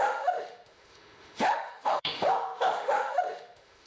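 A dog barking in a quick series of short, yipping barks, in two bouts with a brief pause between them.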